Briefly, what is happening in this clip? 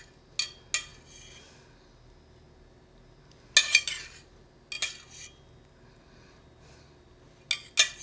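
A metal spoon clinking against a stainless steel saucepan and a ceramic plate while sauce is spooned out, with faint scraping.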